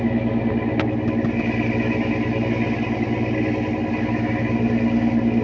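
A boat's engine running steadily at sea, a low hum with a fast, even throb.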